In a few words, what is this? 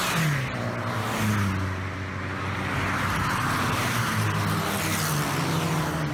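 car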